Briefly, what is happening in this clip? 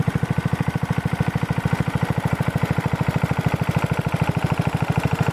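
Cast-iron single-cylinder Briggs & Stratton Model 14 engine on a Simplicity VA walk-behind tractor, running steadily with an even firing beat as it pulls the cultivator through soil.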